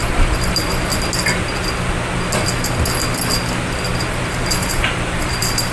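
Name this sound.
cat toy bell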